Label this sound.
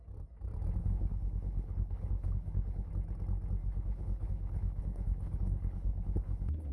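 diesel engine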